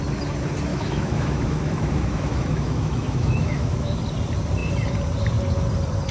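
Outdoor field ambience: a steady low rumble with a few brief, faint bird chirps in the middle.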